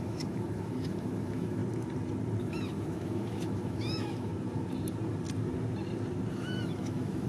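Newborn Ragdoll kittens giving three short, high-pitched mews, each rising and falling in pitch, about three, four and seven seconds in, over a steady low rumble with a few faint ticks.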